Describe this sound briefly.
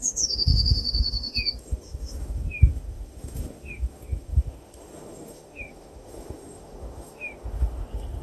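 Small songbirds calling, faint.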